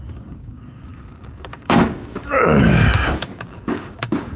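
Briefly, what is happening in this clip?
Handling and movement noise in a small room.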